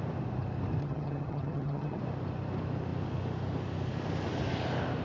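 Scooter engine running steadily at cruising speed, with road and wind noise; a brighter hiss swells briefly about four to five seconds in.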